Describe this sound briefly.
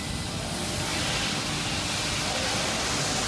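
Laser cutting machine cutting 10 mm stainless steel plate: a steady rushing hiss of gas at the cutting head.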